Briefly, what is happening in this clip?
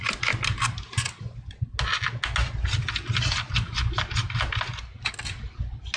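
Small Torx T5 precision screwdriver unscrewing the back-cover screws of an Asus Zenbook laptop: a long run of irregular quick clicks and scratchy ticks as the driver tip works in the screw heads and taps against the case.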